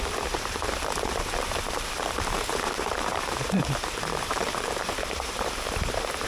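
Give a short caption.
Steady rain falling.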